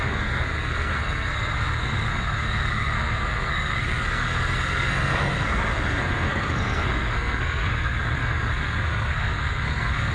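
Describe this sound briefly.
Motorcycle engine running steadily while riding, its pitch rising and falling a little with the throttle, over constant road and wind noise.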